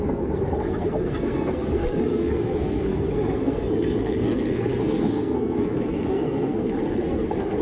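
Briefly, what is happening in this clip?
Swimming pool ambience heard from under the water: a steady, muffled low wash of water noise, with little treble.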